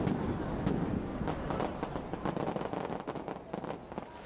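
Aerial fireworks shells bursting overhead: a few sharp bangs in the first second, then a dense run of rapid crackling pops that thins out near the end.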